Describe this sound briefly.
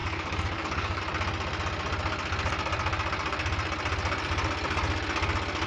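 Swaraj 735 FE tractor's three-cylinder diesel engine running steadily as the tractor drives, a continuous low rumble.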